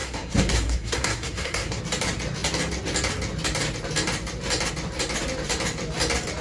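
Cobbler's cylinder-arm patcher sewing machine stitching a leather boot: a fast, steady mechanical clatter of needle strokes, several a second, with a brief low thump about half a second in.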